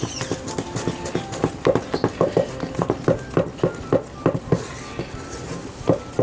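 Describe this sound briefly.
Wooden spoon stirring glue and shaving cream in a stainless steel bowl.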